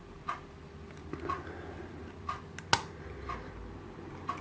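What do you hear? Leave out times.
Small, sharp metallic clicks and ticks, irregularly spaced, from a hook pick and tension wrench working the pins of a brass pin-tumbler lock cylinder as the pins are probed in a deep false set.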